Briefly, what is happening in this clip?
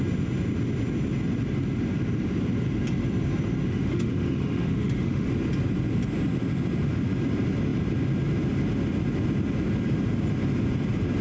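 Steady cabin noise of a Boeing 737-800 in descent: its CFM56-7B turbofan engines running, with airflow over the fuselage, heard from inside the cabin.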